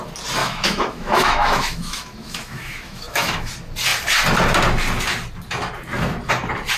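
Irregular knocks, scrapes and rattles from an aluminium-framed glass sliding door panel being carried and manoeuvred by hand.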